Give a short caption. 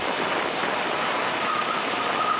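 Ford Fiesta Supersport's four-cylinder engine running at speed around a track, heavily mixed with wind and road noise on a camera mounted low outside the car. Several short, high-pitched squeals come and go along the lap.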